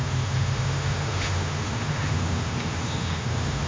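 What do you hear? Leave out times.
Insects chirring in a steady high-pitched drone over a low steady hum.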